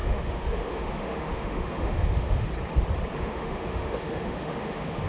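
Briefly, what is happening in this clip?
Steady rush of creek water, with wind rumbling on the microphone in uneven gusts.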